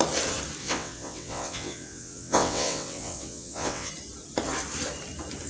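Wooden spatula scraping and scooping fried cashews, almonds and raisins through hot ghee in a nonstick pan, over a low sizzle, with several sharp scrapes and taps as the nuts are lifted out onto a plate.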